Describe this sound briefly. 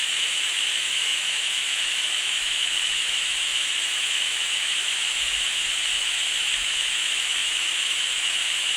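Waterfall pouring down a tall rock face: a steady, loud, hissing rush of falling water.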